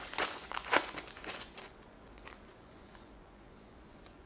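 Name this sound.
booster pack wrapper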